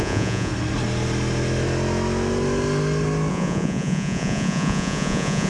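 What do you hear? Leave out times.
Yamaha sport motorcycle's engine running hard at steady high revs, heard from on board.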